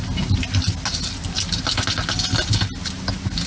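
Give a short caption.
Steel spoon stirring a thick semolina and curd batter in a plastic bowl.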